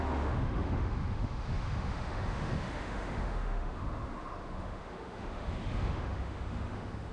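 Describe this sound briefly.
City road traffic heard from a bicycle.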